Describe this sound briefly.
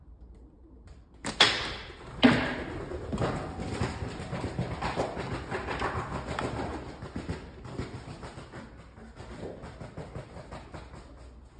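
A catapult shot at a feral pigeon.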